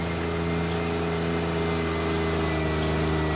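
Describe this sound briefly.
John Deere Gator utility vehicle engine running steadily, its pitch easing down as it slows to idle.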